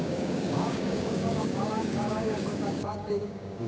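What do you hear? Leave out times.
A pack of 130 cc four-stroke underbone racing motorcycles passing at full throttle, many engines revving up and down over one another.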